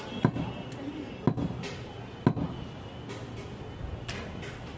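Butcher's knife striking goat meat on a wooden chopping block: three sharp chops about a second apart, followed by a few lighter, higher knife clicks.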